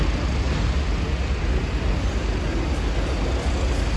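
Steady low outdoor background rumble of distant traffic, with no distinct event standing out.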